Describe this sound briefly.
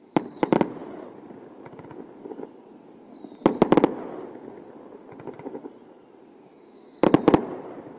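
Aerial fireworks shells bursting.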